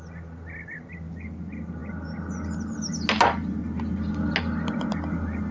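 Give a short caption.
Small birds chirping over a low steady hum, fading in from quiet.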